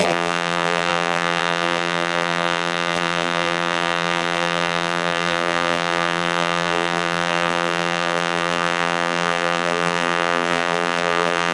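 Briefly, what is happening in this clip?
The Casabrews 5700Gense espresso machine's built-in coffee grinder grinding beans into the portafilter.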